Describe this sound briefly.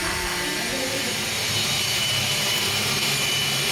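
A power tool running steadily, a continuous hiss-like drone with a few steady whining tones and occasional clicks, with faint voices in the background.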